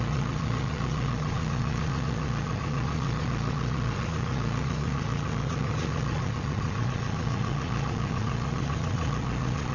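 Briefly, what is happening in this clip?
Farmtrac tractor's diesel engine running steadily while the tractor drives along, heard from the driver's seat, with a few brief clicks and rattles over it.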